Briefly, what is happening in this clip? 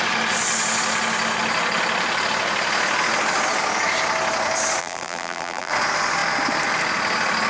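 Caterpillar 966D wheel loader running, its diesel engine and drivetrain heard close up at the wheel and axle, which are being checked for a differential noise. A steady mechanical din with a few short hisses.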